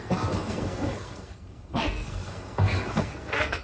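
A few soft knocks and rustles from someone moving about a small room, handling a shoulder bag and clothes, with a quiet moment between.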